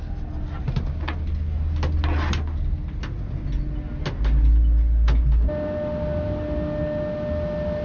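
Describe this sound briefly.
Cable car gondola running into its station: a low rumble with a steady hum and several sharp clanks.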